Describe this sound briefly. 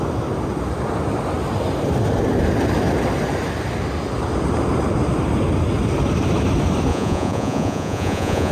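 Sea waves surging and washing back.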